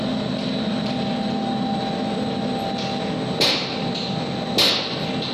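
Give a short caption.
Gravure cylinder grinding machine grinding a copper-plated cylinder.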